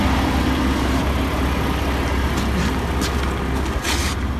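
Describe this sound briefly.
Heavy crane truck's diesel engine idling steadily.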